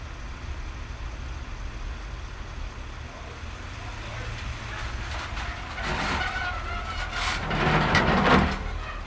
Yesler/Washington Service Alley, Seattle, WA, USA - Blocked In (Underground Tour 2.5)
Above ground, walking along alley with loose gravel. Contractor's van, with metal ladder mounted on top, passes by, pauses while driver asks about vehicles blocking him in, continues north. "Bill Speidel's Underground Tour" with tour guide Patti A. Stereo mic (Audio-Technica, AT-822), recorded via Sony MD (MZ-NF810).